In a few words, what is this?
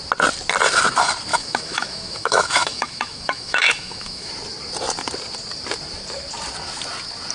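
spatula scraping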